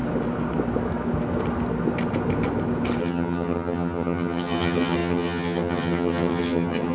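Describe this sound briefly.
Thin clear plastic being handled, crinkling and clicking now and then.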